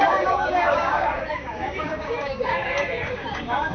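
Chatter of a group of people talking and calling out over one another, several voices overlapping.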